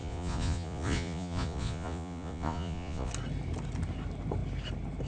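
Fried meatballs in tomato sauce being scraped from a frying pan into a pot of broth: scattered small clicks and soft plops over a faint steady hum.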